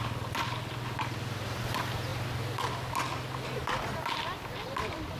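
Wooden beach rackets hitting a small ball back and forth in a rally: about nine sharp knocks, roughly half a second to a second apart. A steady low hum underneath stops about four seconds in.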